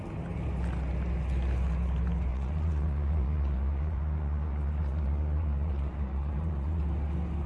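An engine running steadily nearby: a constant low drone with no change in speed.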